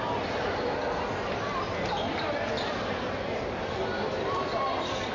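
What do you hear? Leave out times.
Crowd chatter filling a school gymnasium, with a basketball bouncing on the hardwood court, typical of a shooter dribbling before a free throw.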